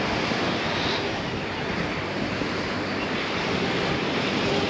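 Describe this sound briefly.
Steady rush of waves and water, with wind buffeting the microphone.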